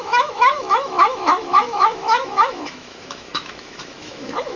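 Domestic cat vocalising while it eats: a quick run of short calls, about three or four a second, each bending up and down in pitch like a chanted "nom nom nom". The run stops a little over two seconds in, and a few fainter calls follow near the end.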